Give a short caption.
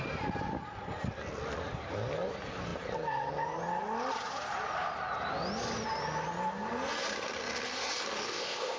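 BMW E36 drift car's engine revving up and dropping back again and again through a drift run, with its tyres skidding and squealing in long stretches.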